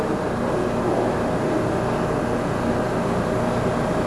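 R160B subway train (Siemens-equipped) standing at the platform with its doors open, giving off a steady hum with a thin, steady high tone running through it.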